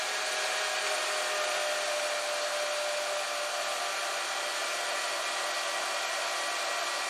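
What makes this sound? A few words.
band saw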